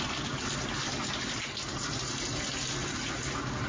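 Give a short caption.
Water running, a steady gushing rush with some splashing.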